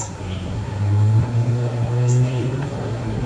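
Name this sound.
northern cardinal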